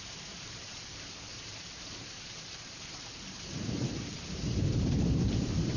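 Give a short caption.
Thunderstorm: steady rain falling throughout.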